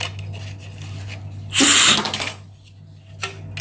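A single short, hard puff of breath, about half a second long, blown by mouth into a small 3D-printed plastic air engine to test whether its piston will move. A low steady hum and a few faint clicks sit underneath.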